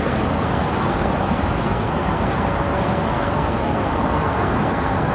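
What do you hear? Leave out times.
Steady low rumble of a small passenger ferry's engine running on the water, under an even hiss.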